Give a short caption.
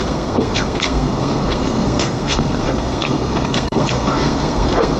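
Close-miked chewing of a soft ice cream sandwich with whipped cream.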